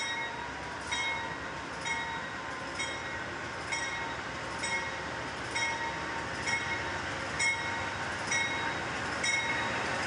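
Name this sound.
locomotive bell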